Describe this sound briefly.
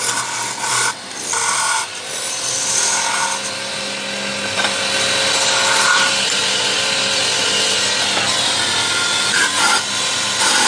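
Hand-held turning chisel cutting and scraping a spinning wooden disc on a belt-driven lathe. A rough, continuous shaving noise swells and eases as the tool bites and is moved across the face, over a steady hum from the lathe drive.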